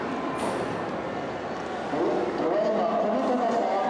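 Steady mechanical rumble echoing in a large hall, with a short sharp hiss about half a second in; a voice begins speaking about two seconds in.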